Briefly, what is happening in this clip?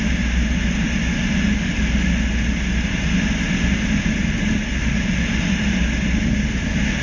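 Single-engine propeller airplane in steady cruise: a constant engine and propeller drone mixed with wind rushing over the wing-mounted camera.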